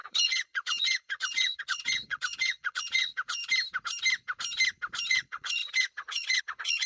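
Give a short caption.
Grey francolin calling.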